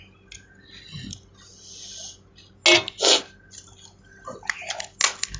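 Crisp pani puri shells cracking and crunching: one sharp crack about two and a half seconds in, a short crunch right after it, then a run of small clicks and crackles near the end.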